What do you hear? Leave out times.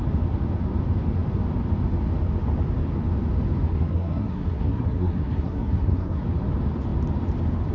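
Road noise inside a car cabin driving at freeway speed: a steady, loud, low rumble.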